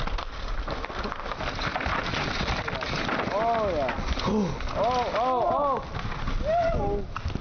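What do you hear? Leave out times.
Mountain bikes clattering down a loose, dusty rock section under a steady rush of tyre and trail noise.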